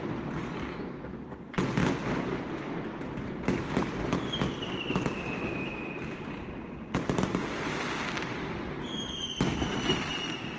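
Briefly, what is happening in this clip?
Fireworks going off: repeated sharp bangs over continuous crackling.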